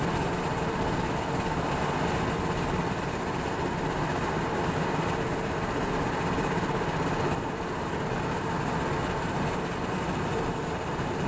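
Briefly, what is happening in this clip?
Car running, heard from inside the cabin: a steady, unbroken hum.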